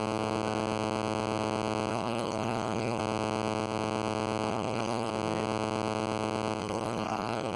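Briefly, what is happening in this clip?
Loud, steady electrical buzz of mains hum, with a dense stack of overtones, in the audio feed; it drowns out the talking voice, which comes through only faintly beneath it.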